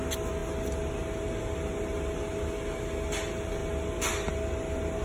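Steady mechanical hum with a few fixed tones and a low rumble. Two or three faint brief ticks or brushes cut across it, the clearest about four seconds in.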